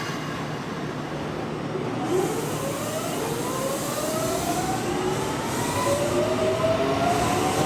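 Kintetsu 3200 series electric train pulling away. From about two seconds in, its early Mitsubishi GTO-VVVF inverter whines in several tones that climb steadily in pitch as it gathers speed, over the running noise of the train.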